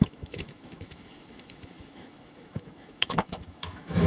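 Scattered light clicks and taps as the spring-loaded roller of a car's rear door sunshade is worked at a bench vise, then a louder half-second scrape near the end as the vise is opened.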